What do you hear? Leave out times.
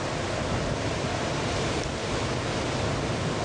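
Steady rush of breaking ocean surf and whitewater, an even roar with no single wave crash standing out.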